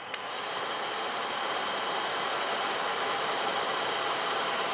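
Nobby salon hair dryer running: a switch click, then the rush of air builds up as it is switched to its higher setting. It runs steadily with a high whine over the airflow, and drops away at the end.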